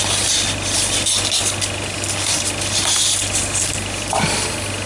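Sheets of cardstock being handled, turned and shuffled: faint scattered rustles of paper, with one light tap about four seconds in.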